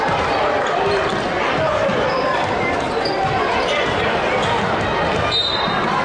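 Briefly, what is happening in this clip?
Basketball game sound in a large gym: a ball bouncing on the hardwood court over the steady chatter and calls of the crowd and players.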